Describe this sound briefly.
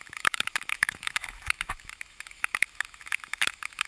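Rain, with drops striking the camera's housing in a dense, irregular run of sharp ticks over a steady hiss.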